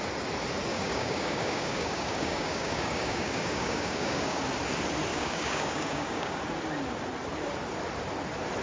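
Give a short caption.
Steady rush of ocean surf breaking on the beach, swelling and easing a little over time.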